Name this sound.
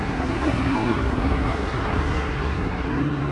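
traffic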